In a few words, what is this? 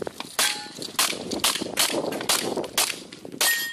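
pistol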